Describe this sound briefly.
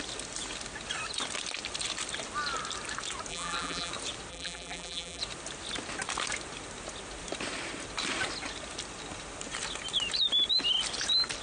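Wet mud squelching and slapping as bare hands dig and scoop through thick pond mud.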